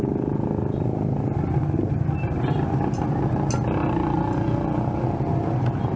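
Motorcycle engine idling with a steady low drone, and a couple of light clicks about three seconds in.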